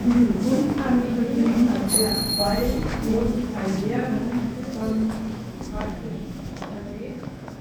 a walk through the berlinische galerie (with guided tour to an exhibition of marianne breslauer in the background)
the city, the country & me: october 31, 2010